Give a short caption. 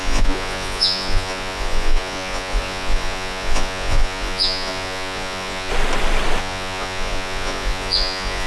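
Steady water swishing and trickling around a canoe being paddled, with a few soft low knocks.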